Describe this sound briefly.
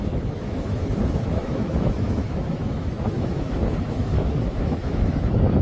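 Powerboat engines and hull spray as boats run at speed through choppy water, with wind buffeting the microphone.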